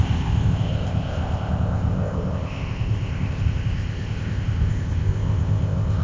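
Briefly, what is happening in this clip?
Steady low rumble with an even background hiss.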